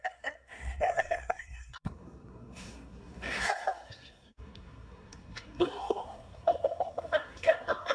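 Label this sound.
laughter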